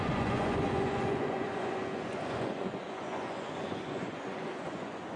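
JR Freight EF210 electric locomotive, working as the rear banker pushing a container train up a steep grade, passes close and draws away. Wheels rumble on the rails under a steady motor hum, and the sound fades as it goes.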